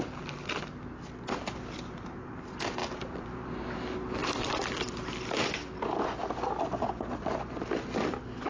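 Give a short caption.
Plastic packs of fishing jigs crinkling and clicking as they are handled and dropped into a clear plastic tackle box.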